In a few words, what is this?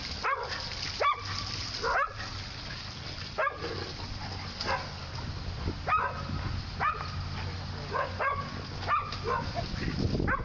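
dog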